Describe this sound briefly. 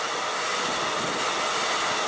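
An EU07 electric locomotive passing close at speed.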